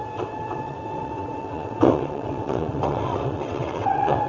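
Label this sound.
siren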